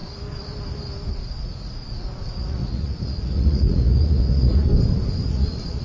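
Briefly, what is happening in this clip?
Steady, high-pitched trilling of insects, cricket-like, running throughout.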